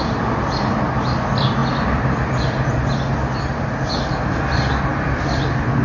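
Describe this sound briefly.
Outdoor background.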